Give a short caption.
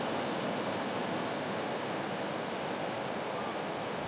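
Steady rushing wash of sea surf breaking along the shore.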